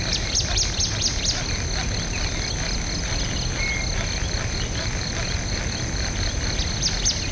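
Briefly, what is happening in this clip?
Tropical riverside ambience: a steady high insect drone runs throughout, with birds calling in short rapid chirping trills again and again, over a low rumbling background.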